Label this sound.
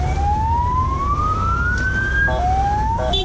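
siren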